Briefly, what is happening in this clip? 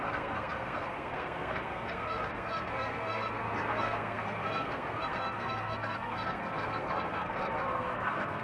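Steady outdoor background noise with faint, repeated calls of distant birds running through it.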